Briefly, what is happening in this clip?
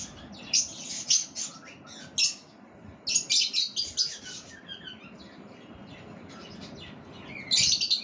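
Pet parrots, a yellow Indian ringneck parakeet with a young parrot chick, giving short, high, shrill chirps and screeches in bursts with brief pauses.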